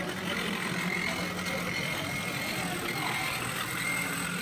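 Steady hall din with a low hum and faint distant voices, as a small model locomotive runs along the layout's track pulling skip wagons.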